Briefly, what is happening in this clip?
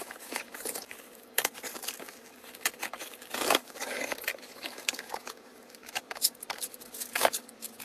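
Packaging being handled: crinkling and rustling with many sharp clicks and taps.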